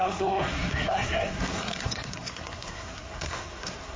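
Shouted calls from football players on the pitch during the first second and a half, followed by a scatter of short sharp clicks.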